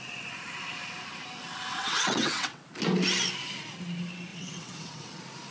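Electric motor of a Vaterra Twin Hammers 1/10-scale RC rock racer whining as it speeds toward a jump ramp. The sound grows to a loud peak about two seconds in and goes briefly quiet while the truck is in the air. About three seconds in comes a single sharp smack as it lands, then the motor whines on more quietly.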